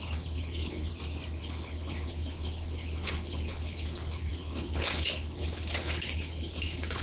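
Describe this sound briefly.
White mini quail (button quail) scratching and pecking in loose rice bedding and newspaper.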